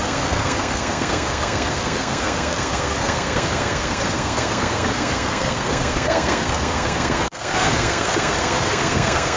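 Steady hiss of rain falling outdoors, with a brief dropout about seven and a half seconds in.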